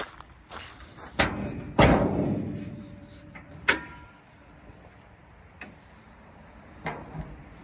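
Sheet-metal hood of a 1989 Mazda B2200 pickup being handled and lifted open: a thud, then a loud metallic clunk that rings and fades over about a second, and a sharp ringing clank about two seconds later.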